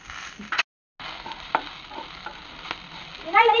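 Okra frying in a pan with a low sizzle, with a few light clicks of a spoon against the pan as powdered spices are added and stirred in. The sound cuts out briefly about a second in. Near the end a louder, wavering, voice-like pitched sound comes in.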